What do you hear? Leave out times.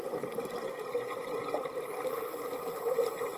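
Underwater ambience recorded on a camera: a steady watery rushing.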